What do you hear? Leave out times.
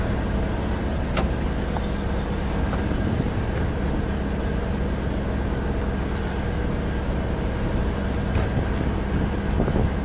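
Boat engine running steadily with a low, even hum, and a few faint clicks.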